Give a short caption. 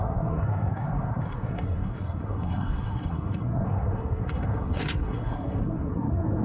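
Steady low outdoor rumble.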